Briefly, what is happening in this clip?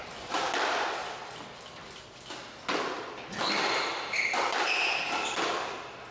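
Squash rally.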